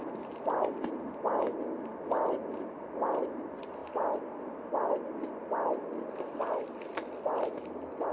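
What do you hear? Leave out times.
Handheld fetal Doppler with a 2.5 MHz probe picking up the mother's own heartbeat.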